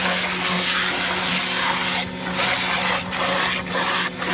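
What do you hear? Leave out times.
SmartVac hydrovac excavation truck digging: the vacuum system and its drive engine run with a constant hum, under the hissing wash of the high-pressure water dig wand and mud slurry being sucked up the vacuum hose.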